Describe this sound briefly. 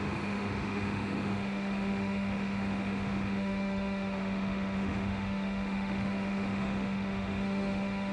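Electric RC trainer plane in flight, heard from on board: its E-flite 450 860kv brushless motor turns a 10x5 propeller with a steady drone and rushing air, over a constant low hum.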